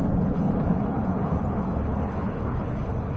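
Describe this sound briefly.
Twin Pratt & Whitney PW535A turbofans of a Cessna 560 Citation Encore at climb power, heard as a steady distant jet rumble slowly fading as the aircraft climbs away.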